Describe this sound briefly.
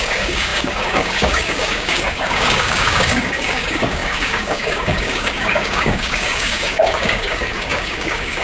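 Water pouring and splashing on a tiled bathroom floor during a dog bath, with a few scattered knocks.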